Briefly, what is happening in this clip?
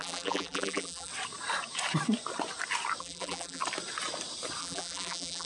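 Dogs chewing and licking watermelon up close: wet, irregular crunching and slurping of the juicy flesh in many quick clicks.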